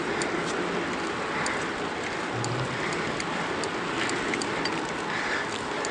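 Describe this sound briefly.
Road bike ridden up a spiral concrete ramp: a steady rush of tyre and wind noise with scattered small clicks and rattles.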